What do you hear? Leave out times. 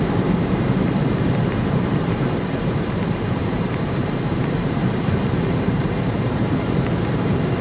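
Steady low rumble of road and engine noise heard inside the cabin of a moving car.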